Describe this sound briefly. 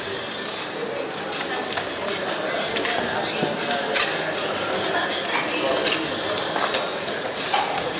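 Casino chips clicking against each other as a roulette dealer gathers and stacks them, scattered sharp clicks over a steady murmur of background chatter.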